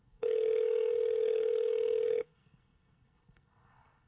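Telephone ringback tone on an outgoing call: one ring, a steady tone lasting about two seconds that starts about half a second in and cuts off sharply. It means the called phone is ringing and has not yet been answered.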